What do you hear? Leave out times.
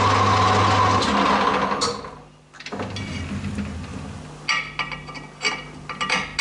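Metal lathe running steadily while boring a hole in a cast aluminium table, with a steady hum and a high whine.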